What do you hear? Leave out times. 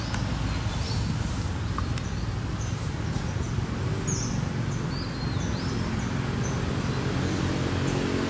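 Outdoor ambience: a steady low hum, with a few short, high chirps now and then.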